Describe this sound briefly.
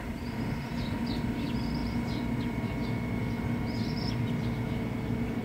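Small birds chirping in short, repeated high calls, with a few longer high notes, over a steady low hum.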